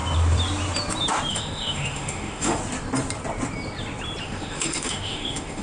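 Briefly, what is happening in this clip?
A metal teaspoon clinking against a glass bowl and glass jars as dill seeds are spooned into jars of cucumbers: a dozen or so sharp, scattered clinks.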